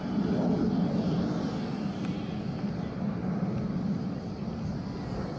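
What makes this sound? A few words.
jet aircraft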